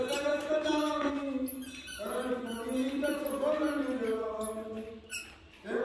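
A voice chanting devotional verses in long sung phrases, each note held and slowly rising and falling, with short breaks about two seconds and five and a half seconds in.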